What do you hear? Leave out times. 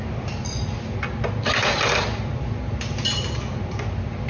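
DeWalt cordless drill run in short spins, about ten over the stretch, backing out the fasteners that hold a shaped aluminum panel to its buck, over a steady low shop hum.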